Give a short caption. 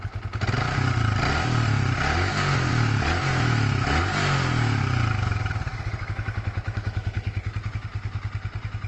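Yamaha Vixion's 150 cc single-cylinder four-stroke engine running through its stock exhaust: idling.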